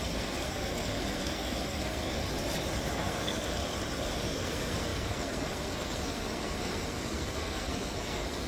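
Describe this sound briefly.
Steady outdoor background noise.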